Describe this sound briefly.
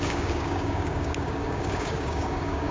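Cargo ship's diesel engine droning steadily as it passes close, with water churning in its wake and wind on the microphone.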